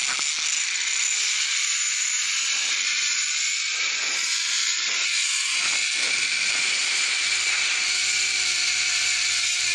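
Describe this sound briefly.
Zip line trolley pulleys running along the steel cable at speed: a loud steady whizz with a high whine, and lower tones that fall in pitch as the rider slows.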